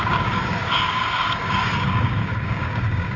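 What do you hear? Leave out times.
Wind rushing over the microphone of a camera worn by a skydiver descending under an open parachute canopy: a steady rush that swells a little now and then.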